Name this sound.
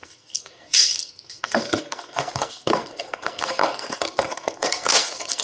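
card packs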